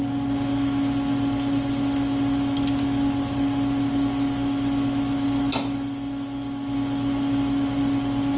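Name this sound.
lathe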